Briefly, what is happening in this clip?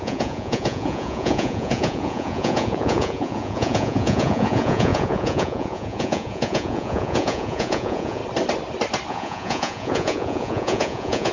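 Two trains passing each other at speed on adjacent tracks, heard from the doorway of one.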